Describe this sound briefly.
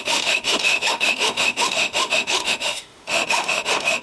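A hammer tapping an aluminium profile on a wooden block, a scattering of sharp knocks.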